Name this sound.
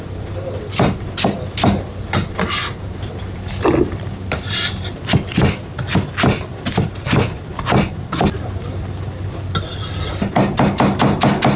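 griddle, cleaver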